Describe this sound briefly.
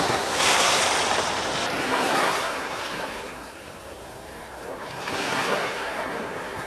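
Waves washing in on a shore.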